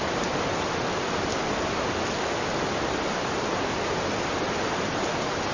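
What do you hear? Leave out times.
Steady rain: an even, unchanging hiss of rainfall with a few faint drop ticks.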